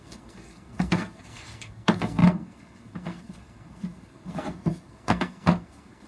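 Hard plastic knocks and clatters, half a dozen in uneven clusters, as a plastic grid mounting board is turned and bumped against a plastic tub.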